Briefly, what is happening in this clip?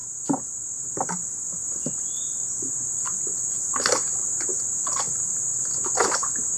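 Insects keep up a steady high-pitched drone while scattered knocks and clunks sound from gear being handled in an aluminium jon boat.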